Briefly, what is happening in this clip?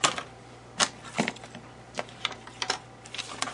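A dozen or so irregular clicks and taps of a small plastic-cased radio receiver and its clear plastic packaging being handled on a cardboard box, with a light rustle of paper.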